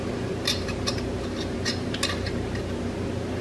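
Small sharp clicks and taps, about five in the first two and a half seconds, as a locking tab is set onto a Norton Commando's rear drum-brake backing plate. A faint steady hum runs underneath.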